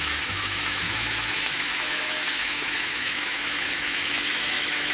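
Steady sizzling hiss from a baking tray of yogurt-marinated chicken and vegetables heating on a stovetop, the yogurt giving off its water as steam. A low hum sits underneath and stops about a second in.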